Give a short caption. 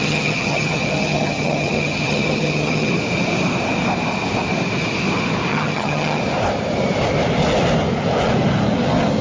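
An F-16C Block 52's Pratt & Whitney F100 turbofan running at ground idle.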